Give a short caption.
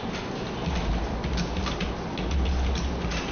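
Computer keyboard being typed on: an irregular run of quick key clicks.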